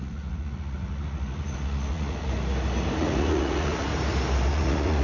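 Thai State Railway diesel multiple-unit express train approaching and passing close by. The low rumble of the engines and wheels on the rails grows steadily louder as the cars go past.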